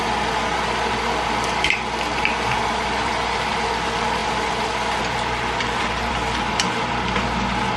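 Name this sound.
pouring water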